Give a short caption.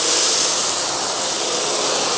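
Miele Triflex HX1 cordless stick vacuum running on low-pile carpet: a steady hissing motor whine that swells and eases as the floor head is pushed about.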